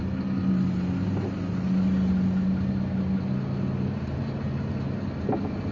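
An engine idling steadily with a low hum, and one brief sharp sound about five and a half seconds in.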